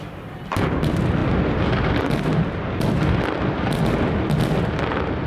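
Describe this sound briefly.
Dynamite blasts on a hillside, Kalymnos Easter style. Scattered sharp bangs come first.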